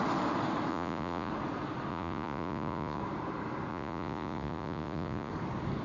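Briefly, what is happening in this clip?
Airbus A319-111 airliner on final approach.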